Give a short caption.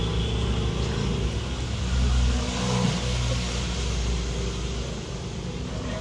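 Steady low mechanical rumble, like a motor or engine running, with a few short high-pitched sounds over it.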